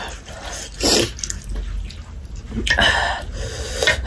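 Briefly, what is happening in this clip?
Eating sounds: thukpa noodles slurped and chewed, with sniffs and forks clicking against ceramic bowls several times.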